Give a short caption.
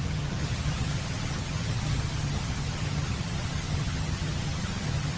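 Steady wind noise on the nest camera's outdoor microphone: a low, fluttering rumble with an even hiss over it, with no calls or other distinct sounds.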